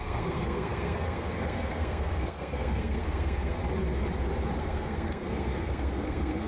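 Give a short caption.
Two-car JR Shikoku 1500-series diesel railcar train pulling into the station, its engine rumble and wheel noise steadily growing louder over the steady hiss of heavy rain.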